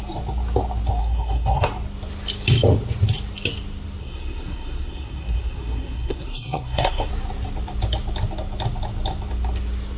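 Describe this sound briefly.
Small clicks, taps and scrapes of repair tools and plastic and metal parts being handled while a smartphone is taken apart, irregular and sharp.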